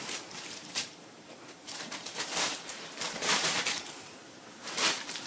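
A ferret rustling and tugging at a bag on carpet, in irregular bursts of rustling and scrabbling.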